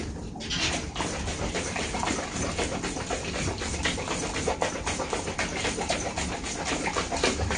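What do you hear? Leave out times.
Rice and water shaken hard in a lidded mason jar, sloshing and rattling in a quick, even rhythm.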